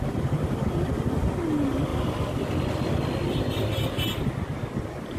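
Motor-vehicle traffic: a steady low engine and road rumble, with a few brief high sounds about three and a half seconds in.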